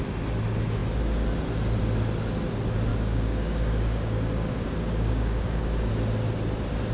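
Motor cruiser's engines running steadily under way: a low, even hum with a constant rush of wind and water over it.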